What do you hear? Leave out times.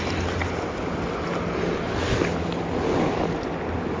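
Steady rush of a shallow river riffle flowing around the wader's legs, with wind buffeting the microphone in uneven low gusts.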